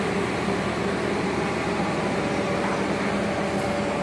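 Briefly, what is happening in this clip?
A machine running steadily with a low, even hum.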